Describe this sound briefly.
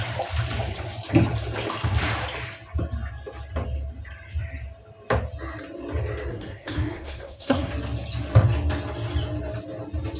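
Kitchen tap running and splashing into a basin as dishes are washed by hand.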